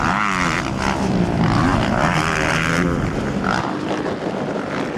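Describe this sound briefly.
Motocross dirt bike engines revving as the bikes ride, with the engine pitch rising and falling in repeated surges and more than one bike heard at once.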